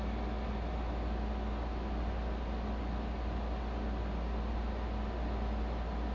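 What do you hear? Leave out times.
Steady low hum at an even level.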